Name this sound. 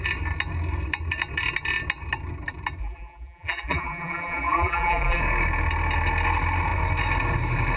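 motorized bike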